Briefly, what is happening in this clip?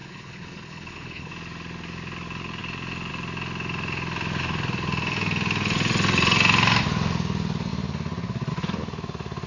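1973 Harley-Davidson SX350's single-cylinder engine as the motorcycle is ridden in loops.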